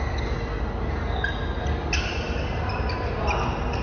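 Badminton rally: about three sharp pops of rackets striking the shuttlecock, the loudest about two seconds in, with sneakers squeaking on the court between shots.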